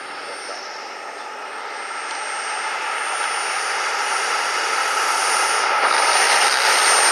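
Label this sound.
model jet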